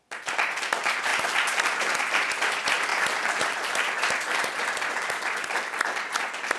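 Audience applauding: dense clapping that starts abruptly just after the start and dies away near the end.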